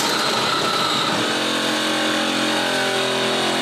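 Two cordless one-handed reciprocating saws, a Milwaukee M18 Hackzall and a Kobalt 24V, running at once and cutting through quarter-inch steel screws. A harsh rasp of blades on metal gives way about one and a half seconds in to a steadier motor whine.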